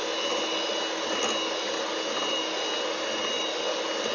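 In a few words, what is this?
hand mixer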